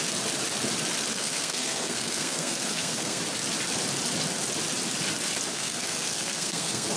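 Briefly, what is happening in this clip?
Steady rainfall, an even hiss of drops pattering on surfaces, unbroken throughout.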